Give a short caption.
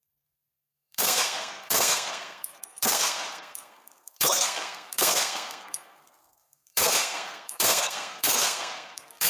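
Glock 17 9mm pistol firing about fifteen shots, a few faint clicks and a pause first. The first five shots are slow and uneven.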